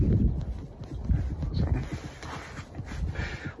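Handling noise: a cluster of low thumps and rubs, heaviest in the first half second with a few more over the next two seconds, as a hand moves against the phone right at its microphone.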